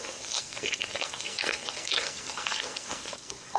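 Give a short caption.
Close-miked chewing of grilled pork belly and scallop with pickled wild garlic leaves: irregular crunches and mouth clicks.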